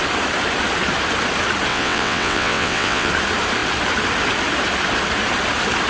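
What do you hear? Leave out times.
Shallow rocky mountain stream flowing over stones: a steady rush of running water.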